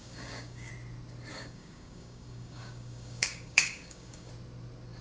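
Two sharp clicks about a third of a second apart, over a low steady hum.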